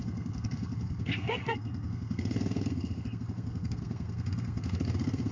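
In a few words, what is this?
ATV engine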